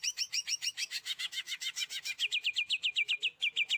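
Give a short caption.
Greater green leafbird (cucak ijo) singing.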